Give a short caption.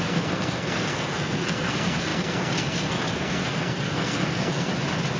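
A railway train rolling steadily past for about half a minute, its wheels clicking over the rail joints.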